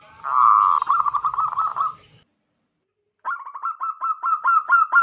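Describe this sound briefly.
Zebra dove (perkutut) cooing loudly in the hoarse, drawn-out 'kerot nguwor' style.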